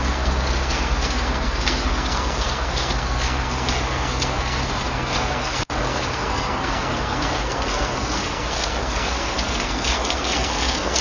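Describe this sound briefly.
Steady trickle and splash of running water, as from a garden pond.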